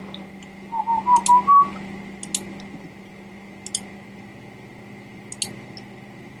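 Computer mouse clicking about once every second or two, each click placing a point of a polygonal lasso selection. About a second in, a person whistles a short run of rising notes.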